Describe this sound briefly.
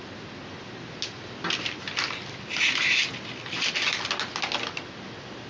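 Paper-backed sheet of flattened barley straws crackling and rustling as it is handled and lifted.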